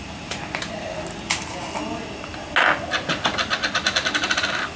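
Small plastic glue pot being opened and used: a few light handling clicks, then a sharp snap a little past halfway as the lid comes off. A quick run of light ticks follows, about ten a second, as a glue brush is worked against the inside of the pot, stopping shortly before the end.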